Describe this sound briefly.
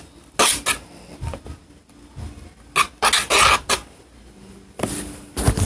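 A mixing tool scraping and knocking against a plastic bowl while glue and shaving cream are stirred together, in irregular short strokes with pauses between them.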